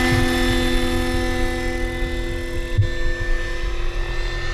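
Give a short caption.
A large electric-powered RC model helicopter, a 1:7 scale Bell 230 on a 12S electric conversion, in flight: a steady whine of the drive with rotor noise.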